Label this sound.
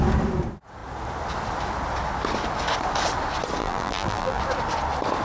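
tennis ball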